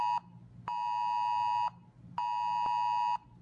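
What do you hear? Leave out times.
Weather radio alert tone.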